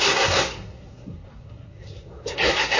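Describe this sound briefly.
Stiff-bristle brush scrubbing the sole of an Adidas Yeezy Boost 350 sneaker in rapid back-and-forth strokes, a dense scratchy rubbing.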